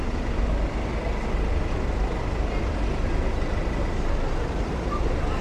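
City street traffic ambience: a steady low rumble of road vehicles, with no single event standing out.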